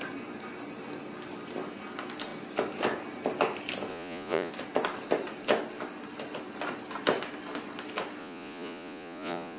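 Kittens' claws scratching and scrabbling on a round cardboard scratcher: irregular scratchy strokes and clicks, several a second at times, over a faint steady hum.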